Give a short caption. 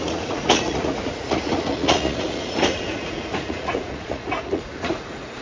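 Passenger coaches rolling slowly past during a shunting move. Their wheels give repeated, irregular clacks over the rail joints and points, over a steady rumble, with brief wheel squeals.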